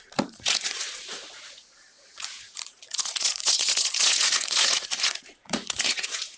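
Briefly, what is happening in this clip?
Trading card pack wrappers being torn open and crinkled by hand. There are four spells of loud crackling and tearing, with short lulls between.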